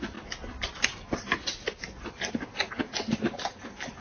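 Close-up chewing of tender bamboo shoots: a string of quick, irregular soft clicks, several a second.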